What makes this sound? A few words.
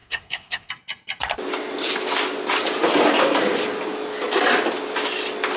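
pepper mill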